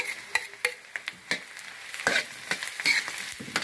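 Garlic and softened onions sizzling in a frying pan, with a spatula stirring and knocking against the pan in irregular sharp clicks.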